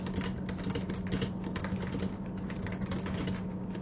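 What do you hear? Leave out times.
Fast, continuous typing on a Topre Realforce 87UB keyboard fitted with an aftermarket BKE dome sheet and the stock dome under the spacebar: a dense stream of key strokes.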